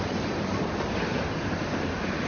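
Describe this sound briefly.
Puffing Billy narrow-gauge train's wooden passenger carriages rolling across a timber trestle bridge, a steady rumble and rattle of wheels on rail that fades gradually as the train moves away.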